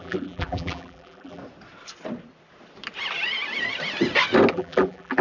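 Knocks and clatter of rod, reel and gear on a small boat's deck as a hooked fish is played on a hard-bent rod. A wavering high tone runs for about a second near the middle, and the loudest knock comes just after it.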